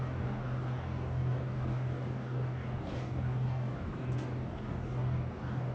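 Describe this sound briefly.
Outdoor ambience dominated by a steady, low engine-like hum that swells and fades a little, with a few faint clicks.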